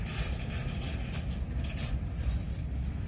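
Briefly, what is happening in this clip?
Freight train of covered hopper cars rolling slowly past on the rails, shoved from behind by a steam locomotive. A low rumble grows louder as the cars come close.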